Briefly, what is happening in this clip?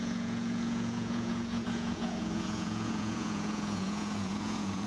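MAN pulling truck's diesel engine at full throttle under heavy load, dragging a truck-pulling sled.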